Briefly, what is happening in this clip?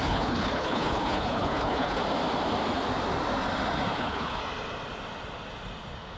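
A train passing at speed.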